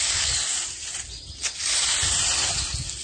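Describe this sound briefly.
Long-handled rake scraping and dragging through dry leaves and loose dirt.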